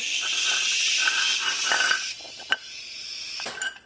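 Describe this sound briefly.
Kitchenware being handled.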